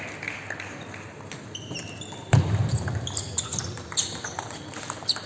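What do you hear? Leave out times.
A table tennis rally: the plastic ball clicking off the rubber paddles and the table in quick succession, echoing in a large hall, with short squeaks of shoes on the sports floor.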